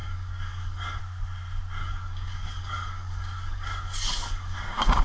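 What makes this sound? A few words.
breathing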